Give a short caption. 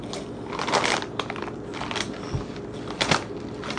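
A plastic snack bag crinkling as it is handled and spicy ring-shaped chips crunching as they are eaten fast.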